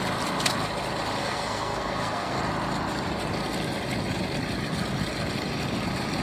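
Engine of a gold dredge's water pump running steadily, a low, even hum; it is running well.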